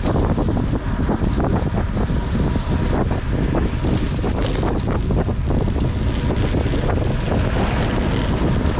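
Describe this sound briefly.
Wind buffeting the microphone of a camera on a road bike riding at speed, a steady low rumble.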